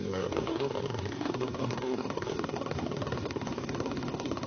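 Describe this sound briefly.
Stock Suzuki Satria FU 150's single-cylinder four-stroke engine running through an aftermarket RCB Purba exhaust.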